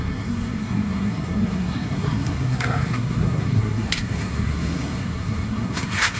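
Steady low drone of motor vehicles running, with two short sharp clicks about three and four seconds in as a screwdriver works at the jets of a stripped-down carburetor.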